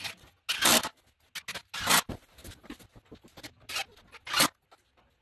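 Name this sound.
lumber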